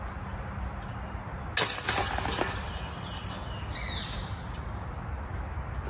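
A putted disc hits the chains of a disc golf basket about one and a half seconds in with a sharp metallic clash, then the chains jangle and ring for under a second as it drops into the basket.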